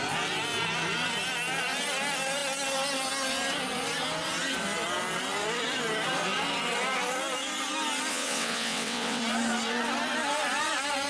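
Several fifth-scale gas RC trucks' small two-stroke engines racing, their pitches overlapping and rising and falling as the drivers work the throttle.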